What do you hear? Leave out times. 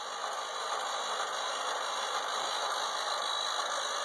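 Code 3 MX7000 light bar's rotating beacons running, their rotator motors making a steady mechanical running noise.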